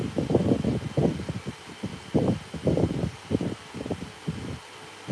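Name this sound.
clay modelling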